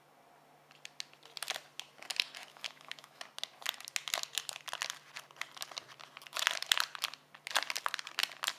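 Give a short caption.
Plastic film wrapper of a Milch-Schnitte snack bar crinkling and tearing as it is pulled open by hand.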